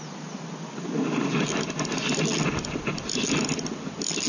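Spinning fishing reel being wound, its gears giving a ratcheting rattle that starts about a second in and comes in uneven spurts.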